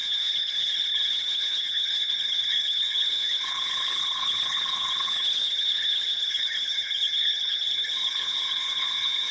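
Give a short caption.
Night chorus of insects and frogs at an African waterhole: a loud, continuous high-pitched trill.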